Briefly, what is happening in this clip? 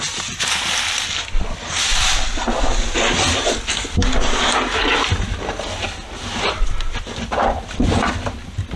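Rustling and scraping of a person moving on foot over dry leaves and earth.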